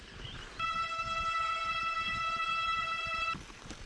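A loud horn blown as one steady note for nearly three seconds, starting about half a second in and cutting off sharply. Low wind and tyre rumble from riding runs underneath.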